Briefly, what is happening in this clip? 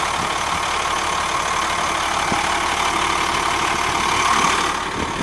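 Rear-mounted diesel engine of a Blue Bird TC2000 school bus idling steadily.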